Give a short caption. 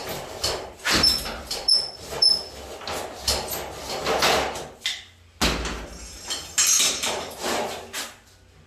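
Cement sheet being cut with long-handled hand shears, a run of sharp crunching snips and knocks. Later come further knocks and two longer rasping scrapes as sheets are handled and fitted.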